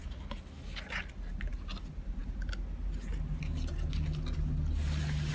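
Paper and cardstock flaps of a handmade scrapbook box being opened and handled: light rustles and small paper clicks, with a longer sliding rustle of paper about five seconds in.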